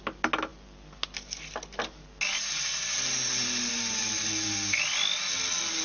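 A pointed steel hand tool clicking and scraping against a silver ring as dents and scratches are marked into it. About two seconds in, a rotary tool starts suddenly and runs steadily, its bur cutting into the silver, the motor's pitch shifting slightly as it works.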